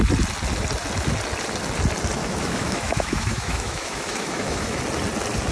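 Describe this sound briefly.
Water boiling hard around the rice in a kazan of plov, a steady hiss of simmering.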